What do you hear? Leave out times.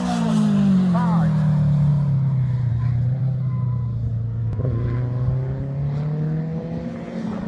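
Racing sidecar outfit's engine on a circuit.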